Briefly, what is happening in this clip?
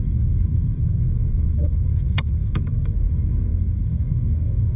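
Wind buffeting an action camera's microphone: a steady low rumble, with a few faint sharp clicks over it.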